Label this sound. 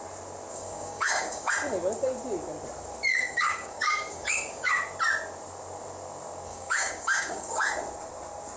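dog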